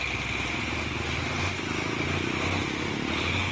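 Motor vehicle engines running close by, a motorcycle among them, with a low engine rumble that swells in the second half. A steady high-pitched buzz runs underneath throughout.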